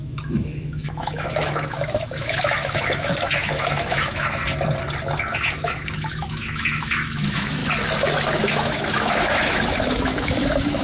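Water poured from a plastic jug trickling over a whole raw chicken as it is rubbed clean by hand, and splashing into a metal basin below. It starts about one and a half seconds in and runs on unevenly.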